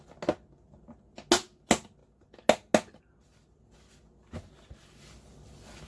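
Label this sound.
container lid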